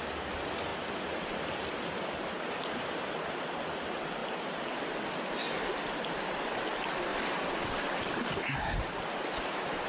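South Platte River water flowing steadily past the bank, with a brief thump about eight and a half seconds in.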